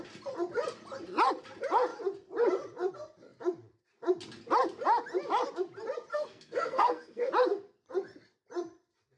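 A large long-haired dog barks in quick runs of several barks a second. There is a short break about three and a half seconds in, and the barking trails off near the end.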